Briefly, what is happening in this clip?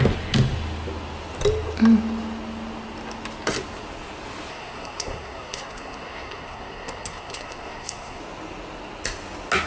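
Clicks and handling noise of a phone being plugged into its charging cable close to the microphone.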